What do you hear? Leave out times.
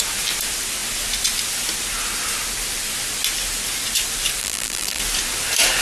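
Small, sharp, irregular clicks and ticks of jeweler's pliers and stiff diode wire leads against a circuit board as the leads are bent over.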